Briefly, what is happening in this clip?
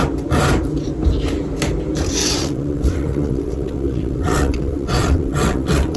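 Irregular short scrapes and ticks of a steel awl point and thin laser-cut veg-tan leather pieces against a plastic cutting mat, as the cut-out bits are pushed and picked out of the leather.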